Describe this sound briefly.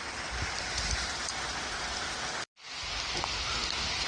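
Light rain falling steadily on surfaces, with a few sharp drop ticks.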